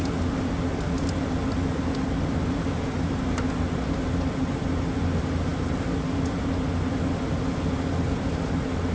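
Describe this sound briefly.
Steady, loud low hum and drone of running machinery, unchanging throughout.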